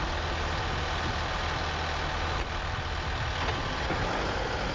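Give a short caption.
Kubota M5-091 tractor's diesel engine running steadily as it plows.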